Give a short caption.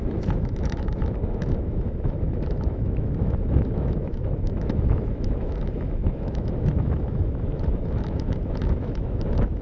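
Mountain bike rolling over a gravel track, its tyres rumbling steadily, with wind buffeting the camera microphone and frequent short rattles and clicks from the bike over the stones.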